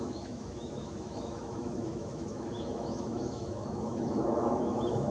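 Low, steady rumble of distant motor traffic that swells louder near the end, with faint short high bird chirps scattered over it.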